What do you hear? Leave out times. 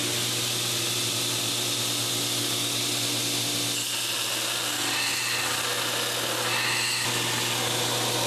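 Belt grinder running with a 5160 steel knife blade pressed against the abrasive belt, grinding the pre-heat-treat bevels: a steady hiss of steel on the belt over the machine's hum.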